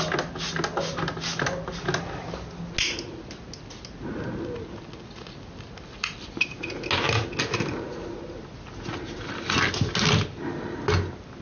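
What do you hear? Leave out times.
Stiff plastic brush scrubbing the wet, foaming rust on a steel M42 helmet shell in fast, even back-and-forth strokes, in two long spells with a pause between.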